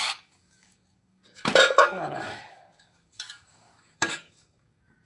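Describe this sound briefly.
A handful of separate metallic clinks and clatters from steel sockets and the mower's steel blade disc being handled and set down on concrete.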